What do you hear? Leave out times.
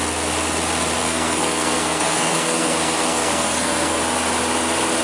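Piper Super Cub's piston engine and propeller running steadily at takeoff power, heard from inside the cockpit during the takeoff run and climb.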